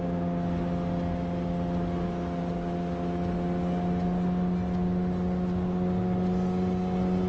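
Boat motor running at a constant speed: a steady, even hum that holds unchanged throughout.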